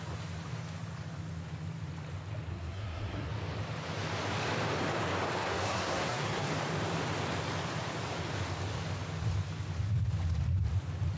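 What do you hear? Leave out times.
Ocean surf on a beach.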